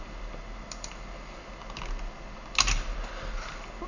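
A few faint, separate clicks of a computer keyboard and mouse as text is pasted into a web page, the loudest a little under three seconds in.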